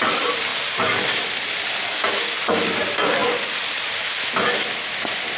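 Broccoli, onion and chicken sizzling on a hot Blackstone flat-top griddle, with metal spatulas scraping across the steel cooktop about seven times as the vegetables are stirred.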